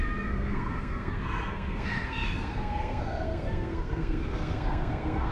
R. das Flores de Santa Cruz, Lisboa, Portugal - Escola Básica, basic school, ambience
Lisbon, near Castelo San Jorge, sound of kids playing in nearby school yard, street ambience (Sony PCM D50, DPA4060)